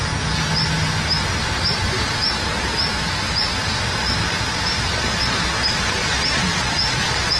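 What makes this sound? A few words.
chirping animal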